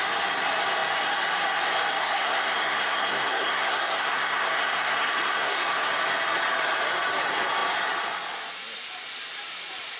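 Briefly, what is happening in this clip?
Railway carriages rolling past close by behind a steam locomotive: a steady rushing rumble of wheels on rail that slowly grows louder.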